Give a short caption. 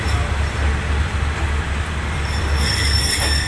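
Passenger train's steel wheels squealing on the rails in high thin tones over a steady low rumble.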